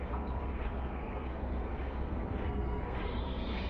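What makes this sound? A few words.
bird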